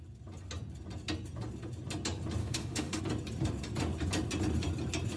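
Mechanical ratcheting clicks, irregular and several a second, over a steady low rumble: a gear-and-pawl mechanism turning.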